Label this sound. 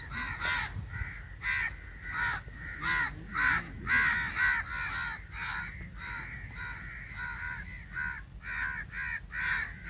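crow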